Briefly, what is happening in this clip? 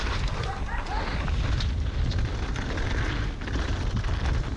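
Wind rumble on an action camera's microphone with tyre and trail noise from a mountain bike riding down a trail at speed.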